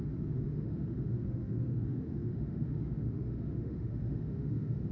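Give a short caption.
Steady in-flight cabin noise of an Airbus A330-300, heard from a window seat beside the engine: a deep, even rumble of engine and airflow with a faint steady whine above it.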